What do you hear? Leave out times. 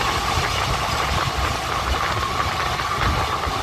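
Passenger train running along the track, heard through an open barred window: a steady rumble of wheels on rails mixed with rushing air and a steady whine.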